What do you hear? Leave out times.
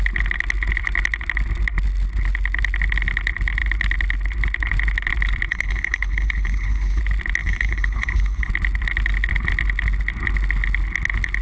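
Mountain bike ridden along a dirt singletrack, heard through a bike-mounted action camera: heavy wind rumble on the microphone with a constant high buzz and continual clicks and rattles as the bike and camera mount jolt over the bumps.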